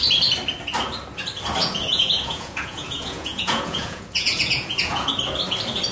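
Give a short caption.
Caged finches, goldfinches and canaries, chirping and twittering together, many short calls overlapping without a break.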